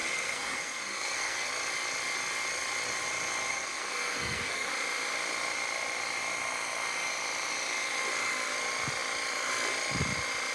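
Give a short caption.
Fixnow 500E 24-volt cordless pressure washer running: a steady high motor-pump whine over the hiss of the water spray as the car's soapy bodywork is rinsed. A few short knocks come through.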